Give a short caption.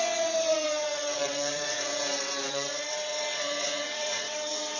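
Compact trim router running and cutting a groove in wood, one of several shallow passes. Its high whine wavers, sagging and recovering as the bit loads and frees in the cut.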